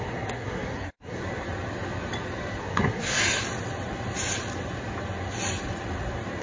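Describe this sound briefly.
Wooden spoon stirring a pot of stock with diced turnips and onions, scraping and knocking against the stainless steel pot, over a steady background noise.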